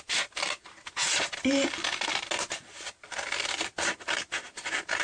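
Scissors cutting through a sheet of scrapbooking paper: a quick run of short, crisp snips with light paper rustle.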